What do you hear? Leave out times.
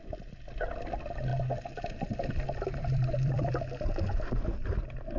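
Muffled underwater sound heard through a camera housing.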